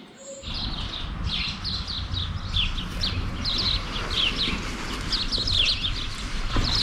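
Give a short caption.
Small birds chirping outside.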